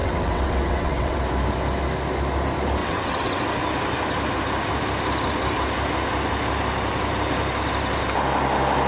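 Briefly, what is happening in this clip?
Diesel railcars idling with a steady engine hum. The sound changes abruptly a few times.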